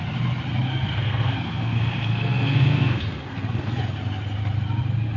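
A motor vehicle engine running with a steady low hum that grows louder until about halfway through, then eases off.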